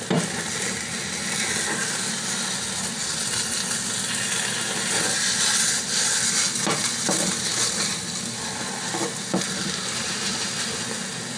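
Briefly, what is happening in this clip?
Scrambled eggs sizzling in a frying pan while a spatula stirs and scrapes them, with a few sharp knocks of the spatula on the pan.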